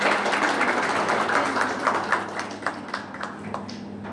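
Audience applauding, the dense clapping thinning to a few scattered claps about three to four seconds in.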